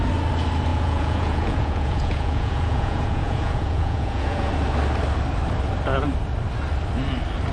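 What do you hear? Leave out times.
A vehicle travelling along a street, heard as a steady low rumble with a single motor whine on top.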